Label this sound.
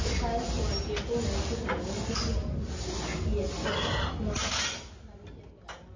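barbell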